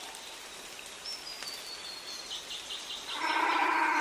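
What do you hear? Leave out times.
Reconstructed call of the South Island giant moa.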